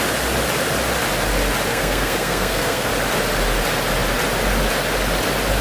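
Steady rushing of flowing water, an even hiss with a low rumble underneath.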